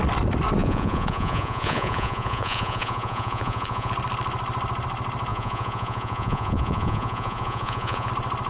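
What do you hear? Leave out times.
Motorcycle engine running at low speed while the bike rolls over loose wooden bridge planks, with scattered knocks and clatter from the boards under the tyres and a few louder stretches of rumble.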